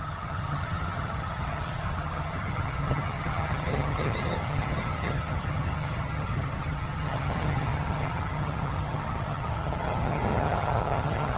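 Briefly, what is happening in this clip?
Passenger train running along the track, heard from inside the carriage.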